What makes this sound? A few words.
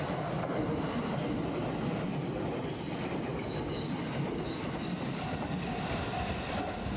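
level crossing bell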